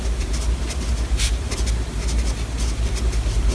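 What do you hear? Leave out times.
Pen scratching on paper as a short handwritten note is written, faint, over a low steady hum.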